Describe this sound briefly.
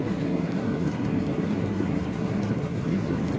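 Steady cabin noise of a Boeing 737-800 in its climb after takeoff, heard from a window seat by the wing: its CFM56-7B engines at climb power together with the rush of air. A dense low rumble with a few faint high whining tones held steady above it.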